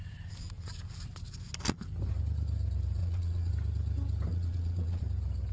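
A kayak being boarded at the water's edge: scattered clicks and a sharp knock against the hull about one and a half seconds in, then a loud, steady low rumble.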